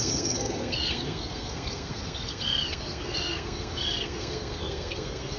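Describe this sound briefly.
Wetland birds calling over a steady low background din: many short chirps and whistles from several birds.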